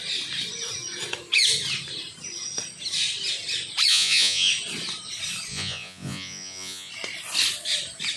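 Birds calling, with two loud, sharp calls, one just under one and a half seconds in and one about three and a half seconds in, among repeated short, thin high notes and weaker calls.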